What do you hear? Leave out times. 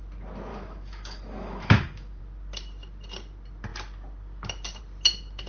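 Things being handled and set down on a desk: paper rustling, with scattered knocks and clicks.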